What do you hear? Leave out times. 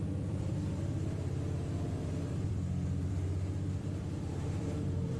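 Transit bus engine and drivetrain heard from inside the passenger cabin, a steady low rumble.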